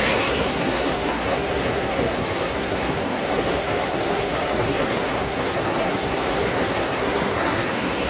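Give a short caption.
Swollen stream rushing steadily over rocks in spate, an even wash of flowing water.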